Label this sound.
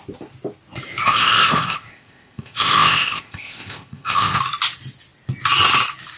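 tape runner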